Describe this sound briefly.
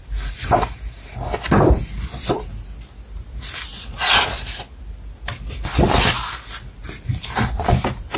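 Heavy glossy pages of a photobook being turned by hand.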